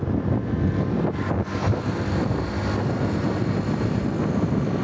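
Loud wind buffeting the microphone while riding a motorcycle, with the motorcycle's engine running steadily underneath.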